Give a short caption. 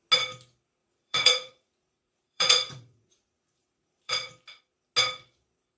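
Two metal forks tossing rice noodles in a glass bowl, clinking against the glass about a dozen times at an uneven pace. Each clink rings briefly.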